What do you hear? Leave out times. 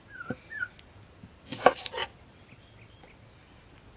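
Scattered sharp knocks and a few short, loud calls from farmyard fowl.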